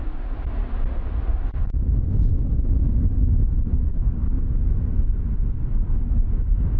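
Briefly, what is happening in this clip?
Jet engines of Boeing 737s landing, their noise running continuously and swelling as an aircraft flares and touches down, under heavy gusting wind rumble on the microphone.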